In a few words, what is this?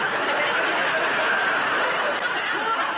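audience laughter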